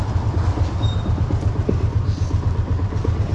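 Motorbike engine running steadily with a low rumble while riding at an even pace.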